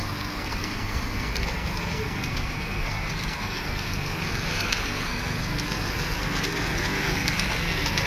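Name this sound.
outdoor ambience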